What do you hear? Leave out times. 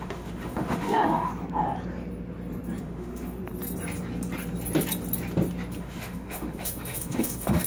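Small dogs playing rough: scattered knocks and thumps of paws and bodies.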